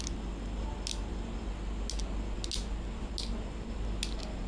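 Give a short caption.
Small magnetic balls clicking as they snap together in the hands: about a dozen sharp, irregular clicks.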